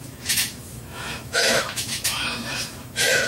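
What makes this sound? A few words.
breathing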